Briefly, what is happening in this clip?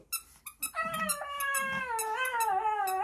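Shih Tzu puppy howling along as if singing.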